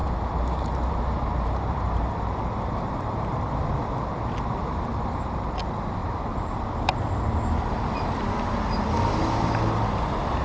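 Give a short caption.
Street traffic noise: a steady low rumble of passing vehicles.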